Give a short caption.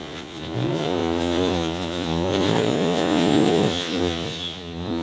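Formula Offroad hill-climb buggy's engine revving hard in repeated bursts, the pitch climbing and dropping over and over as the throttle is worked. A faint high whine rises and falls with the revs.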